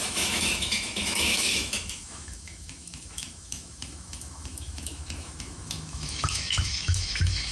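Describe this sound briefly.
Cooking oil poured in a stream into a metal wok, trickling and splashing, with scattered light knocks and clinks of kitchen work.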